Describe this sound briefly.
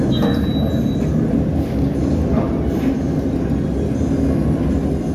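Gangtok Ropeway cable car station machinery running with a steady low rumble, under people's voices.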